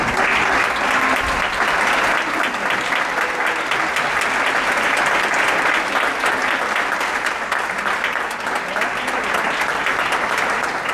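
Audience applauding: many hands clapping at once, dense and fast.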